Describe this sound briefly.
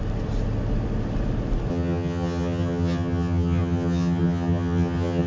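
Steady engine hum and road noise of a moving car, heard from inside the cabin.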